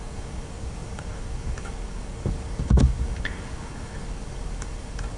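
A few faint, scattered computer clicks from mouse and keys, about seven in all. A heavier click with a low thump comes about three seconds in, over a faint steady electrical hum.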